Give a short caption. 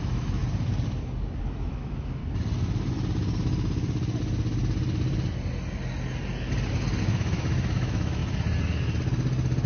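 Busy road traffic passing: a steady mix of engine hum and tyre noise that swells and fades as vehicles go by.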